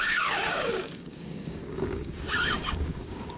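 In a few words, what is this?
fishing reel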